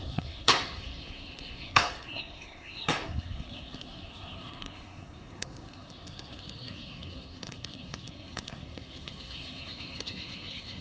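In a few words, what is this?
cooking fire handling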